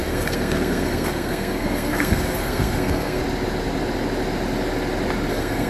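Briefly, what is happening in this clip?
Case TV450 skid steer's diesel engine running steadily at constant speed, with a few sharp metal clanks over it.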